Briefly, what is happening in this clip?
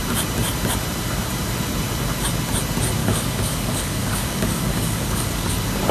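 Coloured pencil scratching faintly on drawing paper in runs of quick, short, even strokes, with brief pauses between the runs.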